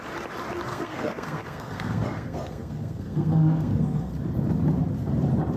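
Audience applauding, the clapping dying down about two seconds in, then the rustle and low voices of people settling into their seats.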